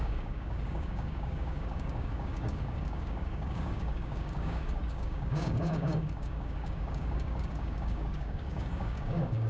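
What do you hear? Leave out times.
Leyland PS1/1 bus's diesel engine running steadily at low speed while the bus is manoeuvred, heard from inside the cab.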